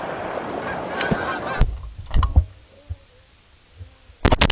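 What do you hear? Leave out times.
Canada geese honking as a flock flies over, with some sharp knocks along the way.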